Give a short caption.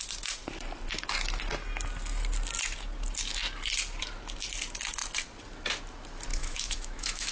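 Close-up shrimp eating: the shell of a large red shrimp cracked, torn and peeled by hand, with crunching bites. A run of short snaps and crackles.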